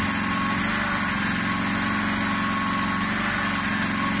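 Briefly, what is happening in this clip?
Komatsu PC01 mini excavator's small engine running steadily while the boom and bucket are worked, briefly louder a few times.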